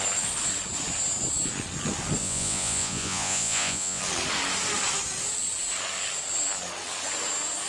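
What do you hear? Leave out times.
450-size radio-controlled model helicopter in low flight, its motor and rotor blades giving a steady high whine that wavers as the throttle and pitch change.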